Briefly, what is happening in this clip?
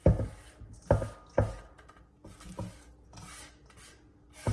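Minced herbs and garlic being scraped off a bamboo cutting board into a stainless steel bowl: a run of short, quick scraping strokes on the wood.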